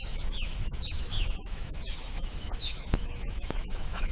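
Wind buffeting the microphone in a steady low rumble with knocks, while a songbird repeats short falling chirps about twice a second.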